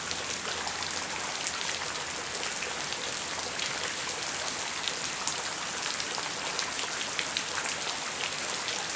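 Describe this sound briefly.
Heavy rain falling steadily: a dense, even hiss with many individual drops striking close by.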